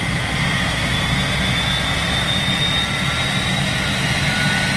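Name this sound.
jet engine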